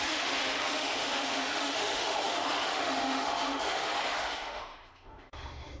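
Toilet flushing: a loud rush of water that fades and dies away about four and a half seconds in.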